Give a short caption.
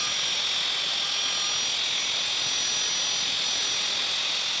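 Hand-held electric router running at speed, its small carving bit cutting a relief design into a wooden board: a steady high whine mixed with cutting noise.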